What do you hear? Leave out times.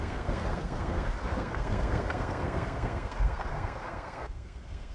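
Wind rushing over the microphone above the low rumble of a 4x4 driving slowly on a dirt trail.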